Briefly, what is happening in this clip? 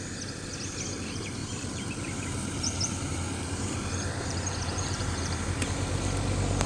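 Countryside ambience.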